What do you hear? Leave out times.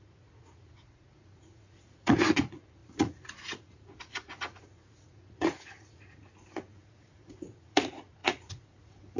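Plastic toy kitchen pieces being handled: irregular clicks, knocks and rubbing as parts are moved and set down, in scattered clusters, with a faint steady low hum beneath.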